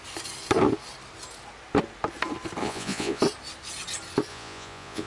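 Steel ruler and feeler gauge blades tapping, clinking and scraping on the deck of an RB25DET's aluminium cylinder head while it is checked for warping: a string of separate metallic taps, one ringing briefly about halfway through, and a louder scrape near the end.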